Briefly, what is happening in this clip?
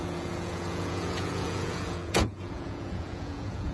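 Mercedes E250 CGI's 1.8-litre turbocharged four-cylinder petrol engine idling steadily, getting louder as it is approached with the bonnet open.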